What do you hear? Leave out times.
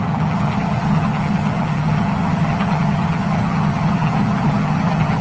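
Steady engine drone from a John Deere C670i combine harvesting wheat and a John Deere 6215R tractor carting alongside.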